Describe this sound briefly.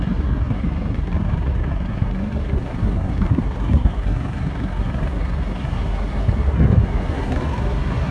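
Vehicle engine idling with a steady low drone.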